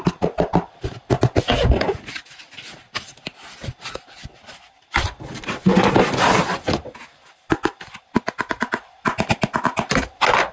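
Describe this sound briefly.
Hard plastic parts of a toy kitchen playset being handled and fitted together: many quick clicks, taps and knocks of plastic on plastic.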